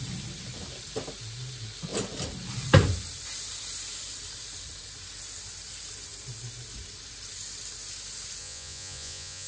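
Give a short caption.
Butter sizzling in a nonstick frying pan while a wooden spatula stirs it.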